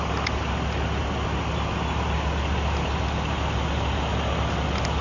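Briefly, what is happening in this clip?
Steady low rumble of a car, heard from inside the cabin.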